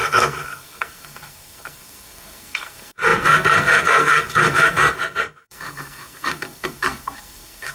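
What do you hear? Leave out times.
Fine-bladed fret saw sawing out dovetail waste in hardwood with fast, even strokes, in two runs.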